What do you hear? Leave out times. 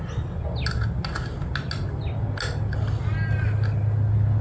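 Light clicks and taps of a Phillips screwdriver and small screws being worked on the motorcycle's exhaust-valve servo motor.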